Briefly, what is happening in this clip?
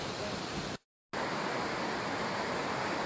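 Small waterfall pouring over rocks into a pool: a steady rush of splashing water.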